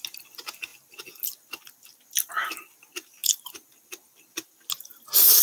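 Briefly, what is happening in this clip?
A person eating ramen.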